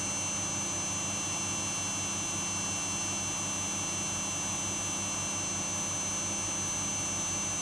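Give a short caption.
Hoover Dynamic Next DXOA 68C3R-80 washing machine on an empty spin, its drum turning fast with a steady whine and hum and no change in speed.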